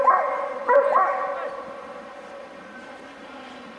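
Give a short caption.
A chorus of many sled dogs barking, yipping and howling in excitement. It starts abruptly and runs dense and loud.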